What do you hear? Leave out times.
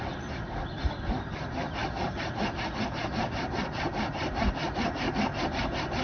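Hand saw cutting through a branch of a fallen tree in quick back-and-forth strokes.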